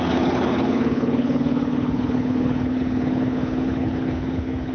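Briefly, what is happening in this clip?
Drag-racing vehicle's engine at full throttle.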